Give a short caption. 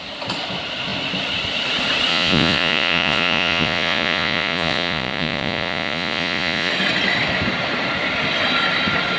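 Thameslink Class 700 electric multiple unit running along the platform: a continuous rumble of wheels on the rails.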